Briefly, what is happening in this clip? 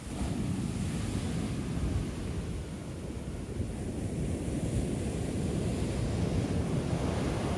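Ocean shore break.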